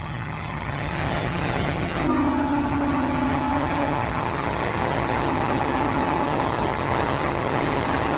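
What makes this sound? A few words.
diesel train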